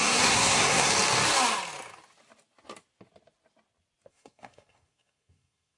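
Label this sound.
electric knife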